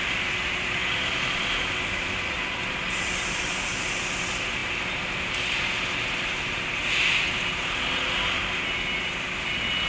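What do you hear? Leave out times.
Forklift engine running steadily as the truck moves loaded pallets of cement bags.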